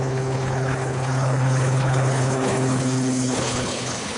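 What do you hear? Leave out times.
A Class 46 Peak diesel locomotive passes close with its coaches, a loud rush with wheels clicking over the rail joints. After a sudden cut, Class 44 Peak D4 'Great Gable' and its Sulzer 12-cylinder engine drone steadily, growing louder as the locomotive approaches and passes.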